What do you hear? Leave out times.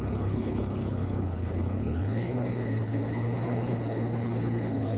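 Triumph Tiger 800's three-cylinder engine running under a slow ride.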